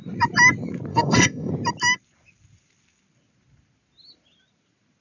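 Helmeted guinea fowl calling: a quick run of short, harsh calls over low background noise, cutting off suddenly a little over one and a half seconds in.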